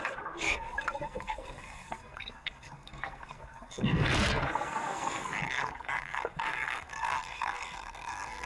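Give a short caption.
Scuba diver breathing through a regulator underwater.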